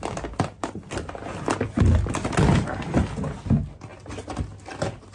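Cardboard box being handled and a plastic mailer bag lifted out of it: crinkling plastic, rustling cardboard and a series of knocks and thunks, loudest about one and a half to two and a half seconds in.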